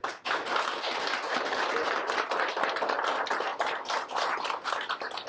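Audience applauding at the end of a talk: many hands clapping in a dense patter that starts just after the beginning and tapers off near the end.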